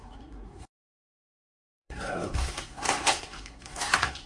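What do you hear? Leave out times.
Unboxing handling noise: cardboard box flaps opened and plastic-bagged parts rustling and crinkling.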